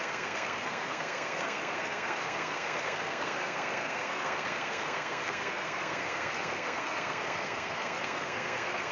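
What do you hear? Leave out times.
Steady rain falling on a garden of leafy plants and planter boxes: an even, unbroken hiss.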